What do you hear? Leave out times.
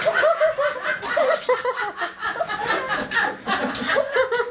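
People laughing and chuckling, several voices overlapping.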